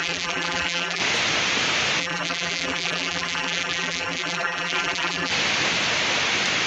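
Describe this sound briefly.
Steady rushing roar of a landslide, with muddy debris and water pouring down a hillside.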